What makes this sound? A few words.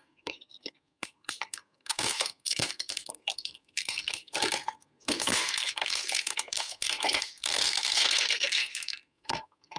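plastic wrap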